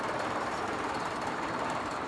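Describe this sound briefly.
Roller coaster train being hauled up the chain lift hill, a rapid, steady mechanical clatter that grows gradually fainter as the train climbs away.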